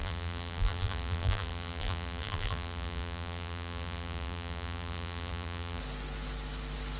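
Typing on a computer keyboard: a quick run of keystrokes over the first three seconds or so, then only a steady low electrical hum.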